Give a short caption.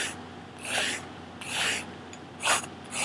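Graphite pencil stroking across a paper drawing pad, sketching in hair.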